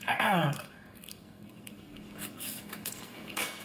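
A short falling vocal sound about a third of a second in, then scattered crisp clicks and cracks of king crab leg shell being picked and pulled apart by hand.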